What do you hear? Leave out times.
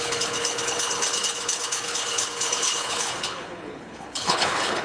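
Automatic chain link fence machine running: a continuous fast clatter of gears and mechanisms over a steady hum.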